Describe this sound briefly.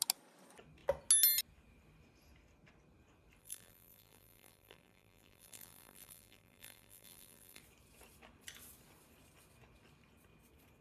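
A person eating a curry with chapati: soft chewing and mouth sounds.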